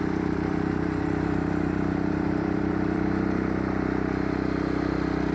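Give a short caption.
Small Honda overhead-cam engine on a homemade roller running steadily.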